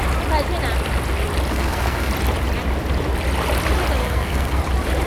杉福漁港, Liuqiu Township - Small beach
Birds singing, Small beach, The sound of waves and tides
Zoom H2n MS +XY
Pingtung County, Taiwan